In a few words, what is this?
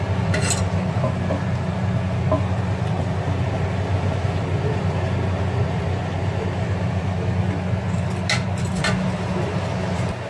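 stirring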